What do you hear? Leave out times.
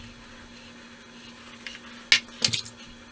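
Shaving-kit handling over a steady low hum: a thump.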